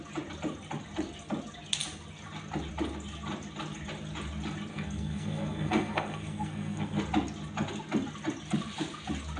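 Water trickling and bubbling, a dense run of small irregular splashes and crackles, over a steady low hum.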